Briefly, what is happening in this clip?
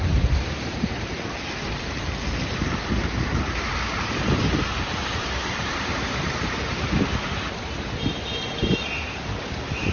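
Rain and road traffic on wet city streets: a steady hiss of rain and tyres with low rumbles.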